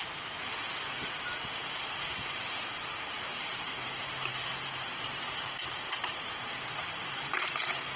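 Gloved hands rubbing and squeezing hair dye through wet hair: a steady rustling hiss with a few sharp clicks, two about two-thirds of the way in and a louder cluster near the end.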